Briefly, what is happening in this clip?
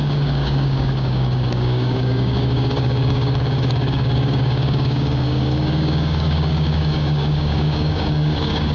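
Snowmobile engine running loud and close at trail speed.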